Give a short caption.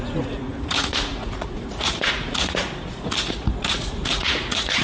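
Airsoft guns firing: many sharp cracks, singly and in quick pairs, at irregular intervals, like an exchange of fire between players. Faint voices sit underneath.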